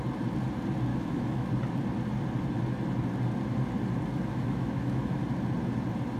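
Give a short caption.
Kitchen exhaust fan running with a steady low hum.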